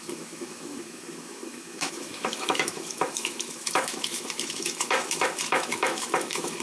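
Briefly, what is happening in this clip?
A spoon stirring and scraping a thick sauce in a glass mug, making quick runs of clinks and scrapes in two long spells.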